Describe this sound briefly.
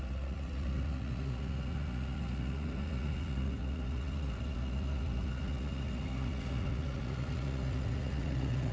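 New Holland W170 wheel loader's diesel engine running under load as it lifts and carries a stack of square hay bales.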